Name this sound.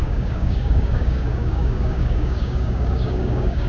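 wind noise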